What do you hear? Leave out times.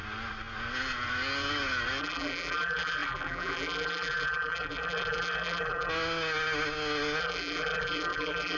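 2006 KTM 200 EXC two-stroke enduro motorcycle engine revving up.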